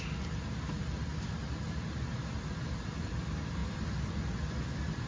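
Steady low rumble of an air-conditioning system running, with the air handler's blower pushing air through the insulated supply ductwork as it cools. A couple of faint clicks sound near the start.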